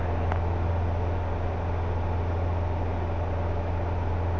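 Steady drone of a light single-engine propeller plane's engine and propeller in flight, heard from inside its cockpit. One brief click about half a second in.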